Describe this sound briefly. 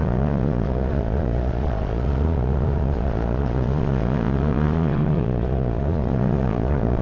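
Side-by-side off-road vehicle (UTV) engine running under way on a rough dirt trail, heard from inside the open cab. The engine pitch rises and falls with the throttle, mixed with scattered rattles and knocks from the chassis.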